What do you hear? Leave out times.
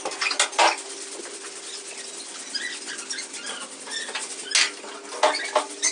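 Hand broom (jhaadu) sweeping a dusty concrete floor: scratchy strokes with sharp taps and knocks.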